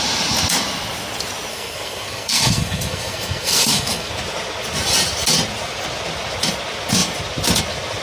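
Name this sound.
drying oven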